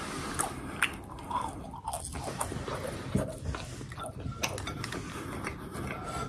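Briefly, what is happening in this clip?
Close-up biting, crunching and chewing of crispy fried fast food, with irregular crackles and wet mouth sounds.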